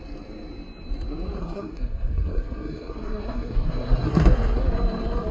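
Electric drive motor and gearbox of a Traxxas TRX-4 Defender RC crawler whining as it crawls over rock. The pitch rises and falls with the throttle, with the loudest surge about two-thirds of the way through.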